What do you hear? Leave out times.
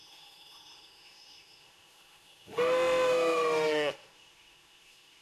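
Sheep bleating.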